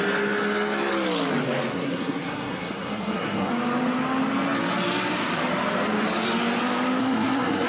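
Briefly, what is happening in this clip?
GT3 race cars passing at racing speed: the engine note climbs as each car accelerates toward the listener.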